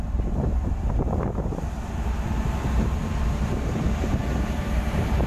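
Wind buffeting the microphone on the open deck of a motor ship under way, over a steady low rumble from the ship.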